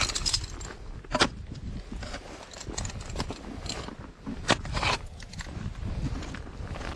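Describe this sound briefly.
Irregular metallic clinking and scraping of climbing gear as it is handled and moves during the climb.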